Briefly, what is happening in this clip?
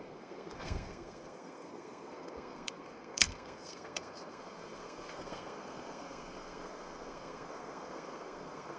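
Steady rush of flowing water from river rapids, broken by a few sharp clicks.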